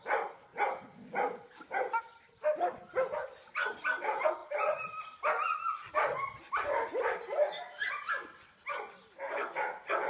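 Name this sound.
dog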